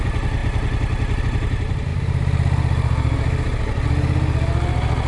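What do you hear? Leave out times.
Yamaha MT-07's parallel-twin engine running at low road speed, its note changing several times as the revs drop and pick up again.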